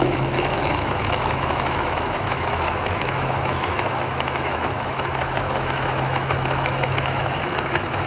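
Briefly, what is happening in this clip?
HO-scale model train running past on the track: the motor hums steadily and the wheels rattle and click over the rails.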